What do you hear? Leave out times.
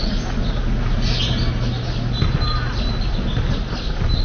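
Small birds chirping repeatedly in short high notes over a low steady hum.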